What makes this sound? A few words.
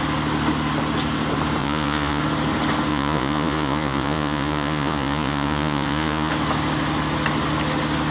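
boat engine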